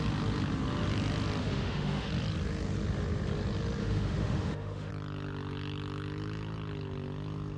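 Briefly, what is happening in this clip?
ATV engine idling close by, with the engine note dropping and rising again in places and its level stepping up and down a few times.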